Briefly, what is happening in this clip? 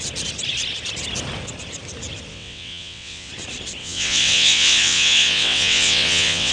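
A large flock of budgerigars chattering and twittering continuously in a dense high warble.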